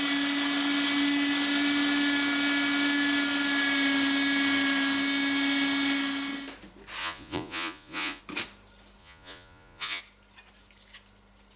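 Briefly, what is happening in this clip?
Electric meat grinder running steadily, grinding meat, its motor giving a loud, even hum.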